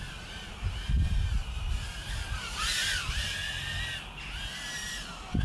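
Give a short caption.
Tiny 1S whoop quadcopter's brushless motors whining in flight, the pitch rising and falling constantly with throttle, with a few low thumps along the way.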